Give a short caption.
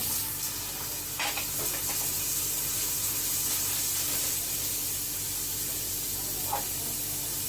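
A steady sizzling hiss over a low hum.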